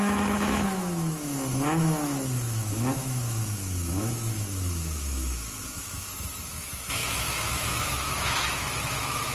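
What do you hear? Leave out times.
Fiat Uno 1.6R's naturally aspirated four-cylinder engine making a power pull on a chassis dynamometer.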